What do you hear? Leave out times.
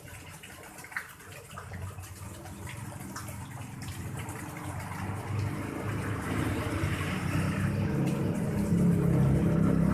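Water from small waterfalls and a dolphin-statue fountain spout splashing steadily into a garden fish pond.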